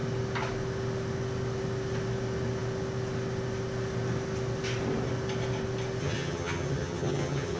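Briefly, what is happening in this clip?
Metal clicks and knocks from a square-tube bicycle frame jig being handled as its stabilizer bar is loosened and the tubes shifted.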